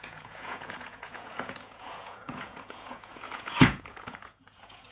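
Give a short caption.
Unboxing handling noise: a cardboard toy box is opened and a plastic-bagged toy train is pulled out. There is crinkling and rustling of the plastic bag and scraping of cardboard, broken by sharp knocks.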